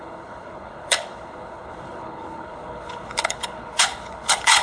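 Clicks and knocks of an AR-15 magazine being reassembled by hand: the spring and follower being worked back into the magazine body. One sharp click about a second in, then a quick run of louder clicks from about three seconds in.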